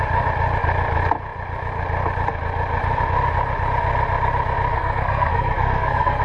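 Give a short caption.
Kawasaki ZZR1100's inline-four engine idling and running at walking pace, picked up through a handlebar-mounted camera: a steady high tone over a pulsing low rumble.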